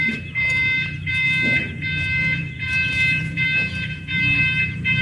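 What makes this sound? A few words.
beeping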